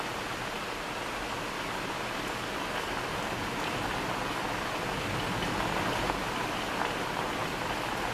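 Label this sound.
rain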